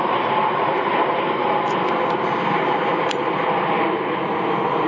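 Airbus A350-900's Rolls-Royce Trent XWB turbofan engines giving a steady jet noise as the airliner climbs out after takeoff. A few faint high ticks sound about two and three seconds in.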